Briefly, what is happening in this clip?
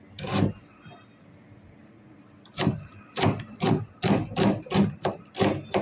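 Kitchen knife chopping an onion on a plastic cutting board.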